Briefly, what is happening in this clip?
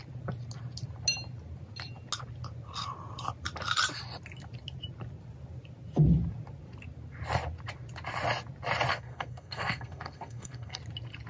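Close-miked eating: a person chewing, with crunchy bites and small clicks, over a low steady hum.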